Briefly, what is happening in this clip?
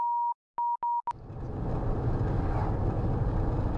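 A car hits a large wheel loader.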